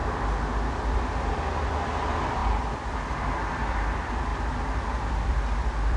Soundscapes > Indoors
AMB-Roomtone, Interior, CityTraffic - Tallinn, Estonia - 9Nov2025,1641H
Roomtone recorded inside an apartment with open window in Tallinn, Estonia. Recorded using iPhone 14 internal microphone and processed in iZotope RX.